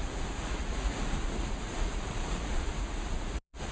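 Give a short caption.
Steady rushing of a massive flood release of water jetting out of Oahe Dam's outlet tunnels into the stilling basin, with wind buffeting the microphone.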